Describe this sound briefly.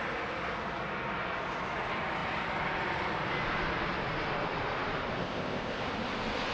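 Airplane engines running loud and steady as an aircraft moves past, the tone sweeping slowly as it goes.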